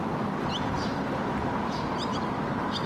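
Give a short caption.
Fledgling barn swallows calling while waiting to be fed.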